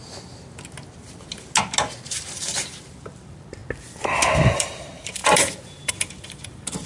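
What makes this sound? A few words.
hand tools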